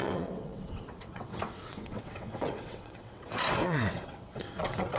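Light metal clicks and scraping as the condenser fan motor is handled in its loosened mounting bracket, with a short vocal sound about four seconds in.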